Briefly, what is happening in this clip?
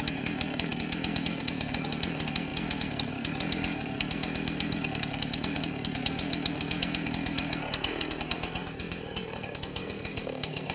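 Husqvarna two-stroke chainsaw idling steadily.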